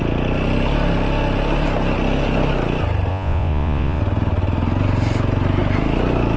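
Single-cylinder TVS Apache RTR 200 4V motorcycle engine running while the bike is ridden, its note changing about two and a half seconds in.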